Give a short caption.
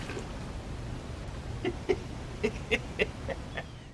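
A tarpon bursts out of the water beside the dock with a loud, splashy rush.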